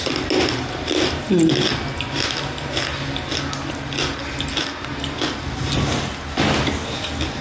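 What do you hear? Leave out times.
A person biting into and chewing dry edible clay, with repeated sharp crunches and crackles.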